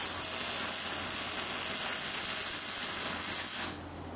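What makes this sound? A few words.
welder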